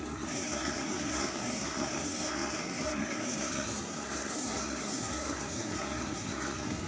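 Portable milking machine running: a steady motor hum from its vacuum pump with a regular pulse about twice a second, as milk is drawn through the hose into the steel bucket. A hiss joins about half a second in.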